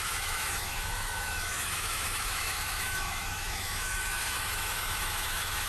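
Quo ceramic hot air brush blowing on high, used as a hair dryer to push wet alcohol ink across the paper. A steady rushing whoosh with a thin whine, growing louder and softer as the nozzle is swept back and forth.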